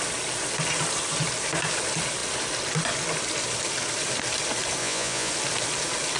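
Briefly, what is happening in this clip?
Chicken pieces sizzling in a frying pan while a plastic spatula stirs and scrapes through them, with sharp knocks of the spatula against the pan now and then.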